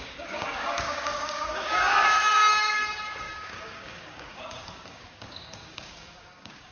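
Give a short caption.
Indoor handball game sounds.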